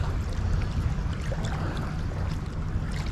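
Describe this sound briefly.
Magnet-fishing rope being hauled in hand over hand through shallow water, over a steady low rumble.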